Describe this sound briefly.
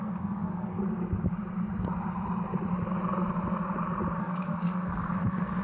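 Muffled underwater noise from a camera held in the sea.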